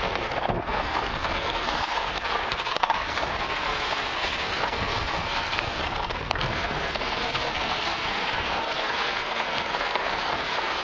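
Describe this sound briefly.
Continuous crackling, scraping hiss of edges sliding fast over summer snow on a downhill run.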